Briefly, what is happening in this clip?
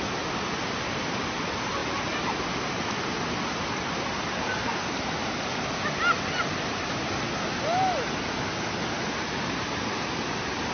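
Water rushing down the stepped rock cascades of a waterfall, a steady full rush.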